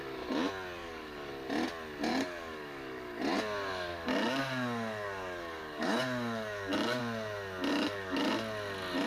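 Dirt bike engine blipped about ten times in quick, uneven succession, each time jumping sharply in pitch and then dying back down over about a second.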